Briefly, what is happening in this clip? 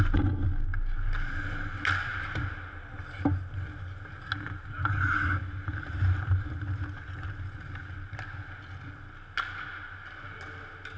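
Hockey skate blades scraping and carving on rink ice, with sharp clacks of sticks and puck, over a steady background hum.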